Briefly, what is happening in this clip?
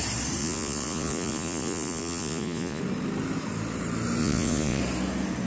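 Road traffic passing close by.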